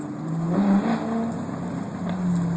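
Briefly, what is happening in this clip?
Car engines running.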